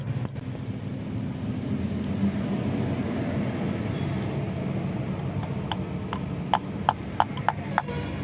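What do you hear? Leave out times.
A hand tool clicking and tapping against the steel cylinder of a hydraulic jack.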